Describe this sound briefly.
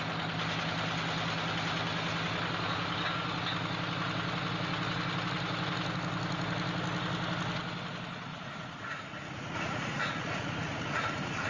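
Small stationary single-cylinder diesel engine running steadily as it belt-drives a water-well drilling rig.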